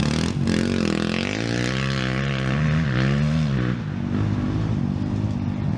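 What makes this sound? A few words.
dirt bike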